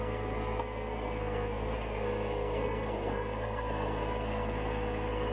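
John Deere 1023e sub-compact tractor's three-cylinder diesel engine running at a steady speed as the tractor drives, with a steady whine over it.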